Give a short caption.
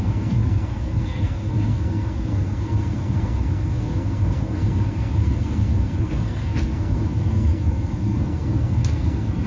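Steady low rumble of a moving passenger train heard from inside the coach, wheels running over the rails, with a few faint clicks.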